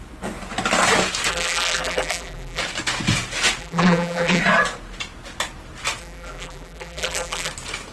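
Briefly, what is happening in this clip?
Handling sounds at a ceramic bowl: a small plastic food packet rustling and dry food being shaken out of it into the bowl, with irregular clicks and clinks against the bowl.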